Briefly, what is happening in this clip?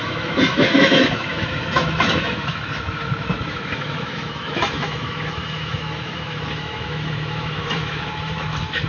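John Deere tractor's diesel engine working steadily under load as it pulls a disc plough through dry ground.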